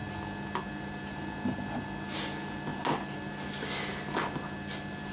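A few light clicks and taps from handling on a craft cutting mat, the sharpest about two and a half seconds in and another a second and a half later, over a faint steady hum.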